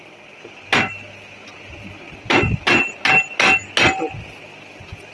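Hammer blows used to knock a PVC water-pipe joint together: one strike, then a quick run of five at about three a second. Each blow has a short metallic ring.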